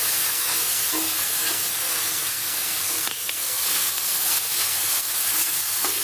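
Sliced papaya sizzling as it is stir-fried in oil and soy sauce in a stainless steel wok, with a metal spatula scraping and knocking against the pan as it turns the strips.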